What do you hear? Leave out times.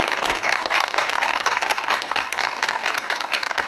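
Crowd applauding.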